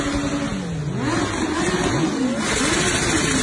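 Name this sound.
motorcycle engine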